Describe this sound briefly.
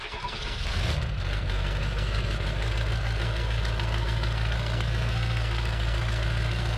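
1999 Ford F-250's 7.3 Power Stroke V8 turbo-diesel cold-started after sitting about three weeks.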